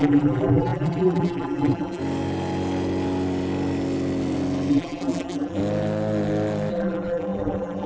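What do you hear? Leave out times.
Racing powerboat engine running at high revs.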